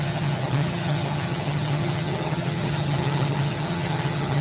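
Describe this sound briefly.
Roll-to-roll paper lamination and slitting machine running, a steady low mechanical hum from its drive and rollers.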